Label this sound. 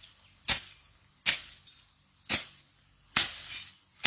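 hand tool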